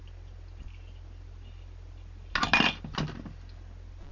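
Metallic clinks and clatter about two and a half seconds in, with a smaller clink just before the end, as the Ferrex CCT18GW cordless nailer's magazine is opened and a strip of 40 mm staples comes out onto the wood while a staple jam is cleared.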